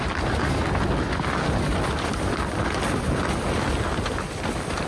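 Strong wind buffeting the microphone: a steady low rumble with scattered crackles.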